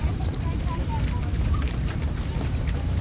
Sao Paulo, parque Ibirapuera, sunday afternoon
São Paulo, Brazil